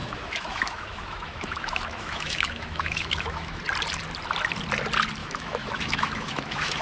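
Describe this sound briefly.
Shallow stony stream trickling and gurgling, with sharp splashes from a dog wading through it and dipping its muzzle into the water.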